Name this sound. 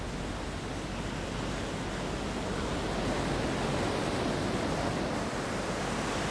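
ocean surf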